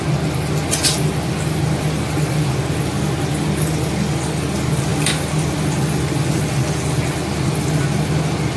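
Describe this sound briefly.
Pancakes frying on a non-stick tawa, butter foaming at their edges: a steady low sizzle over a constant hum, with a few faint ticks.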